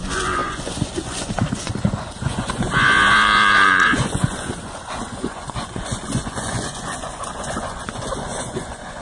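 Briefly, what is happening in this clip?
Cattle mooing.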